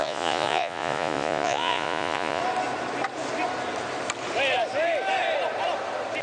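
Field-level sound of a field hockey match in play: players' short shouts and calls come again and again over a steady stadium hum. Two sharp clacks about three and a half and four and a half seconds in are the sound of a hockey stick striking the ball.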